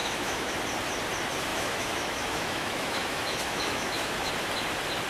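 Steady hiss of falling rain. Over it, short high chirps repeat about three times a second, with a faster, higher run of chirps in the first half.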